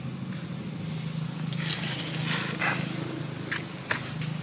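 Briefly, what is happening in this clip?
Footsteps scuffing and crackling on dry fallen leaves, a string of short rustles, over a steady low hum.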